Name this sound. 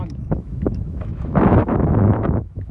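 fish splash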